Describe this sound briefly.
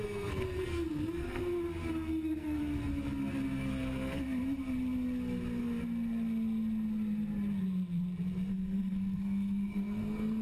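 Onboard sound of a 2005 Suzuki GSX-R600's inline-four engine running hard on track.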